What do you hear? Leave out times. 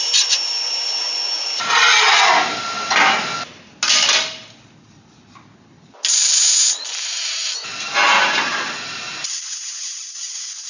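Metal-fabrication sounds in short, abruptly cut segments: the crackle and hiss of MIG welding on steel, rubbing and grinding of metal, and clanks of steel parts being handled.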